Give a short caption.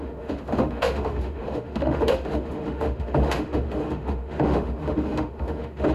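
Bosch front-loading washing machine drum turning in a wash cycle, with a steady low motor hum and wet laundry and water sloshing and thudding irregularly inside.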